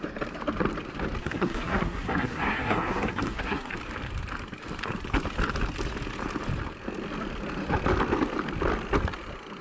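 Electric mountain bike descending a rocky dirt singletrack: tyres crunching over loose stones and the bike rattling and knocking over the bumps, with a low rumble of wind on the microphone.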